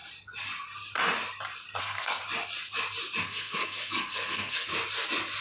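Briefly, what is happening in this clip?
Bhastrika pranayama (bellows breath).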